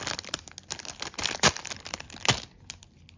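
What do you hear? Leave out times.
Plastic packaging crinkling and tearing as a packet is handled and opened.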